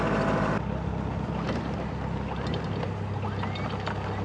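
A boat's inboard diesel engine, a Mercedes OM636, running steadily at low revs, louder for the first second, with scattered light clicks and knocks.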